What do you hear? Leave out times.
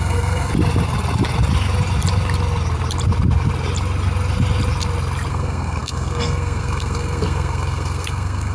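Distant tractor engine running steadily as the tractor pulls a cultivator between cotton rows, a low even hum.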